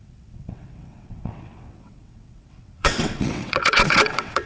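.22 LR rimfire rifle shot about three seconds in, a sharp crack that fades quickly, followed within a second by a quick run of sharp clicks.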